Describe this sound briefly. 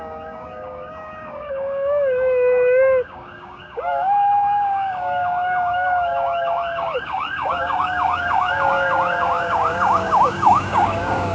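A husky-shepherd cross dog howling in long, wavering notes along with a fire truck's siren.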